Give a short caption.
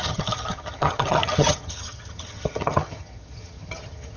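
Product packaging pieces being handled and shifted by hand: rustling.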